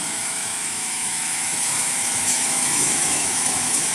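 4D HIFU handpiece running as it fires, its motor driving the ultrasound transducer along the cartridge with a steady mechanical whirring buzz.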